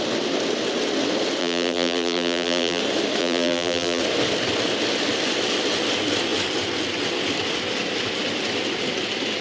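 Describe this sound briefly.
OO gauge model trains running through a station: a continuous whirring hiss of small wheels on the track and the motors.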